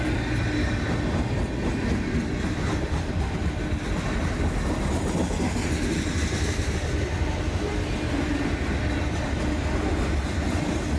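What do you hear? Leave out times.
Freight cars of a long CSX mixed freight train (tank cars, boxcars and covered hoppers) rolling past close by: a loud, steady rumble of steel wheels on rail.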